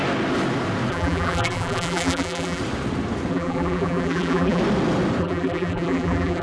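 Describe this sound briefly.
Motocross motorcycle engines running hard around a dirt track, loud throughout, with several surges of throttle as the riders go over the jumps.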